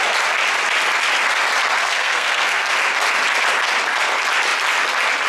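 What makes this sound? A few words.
applause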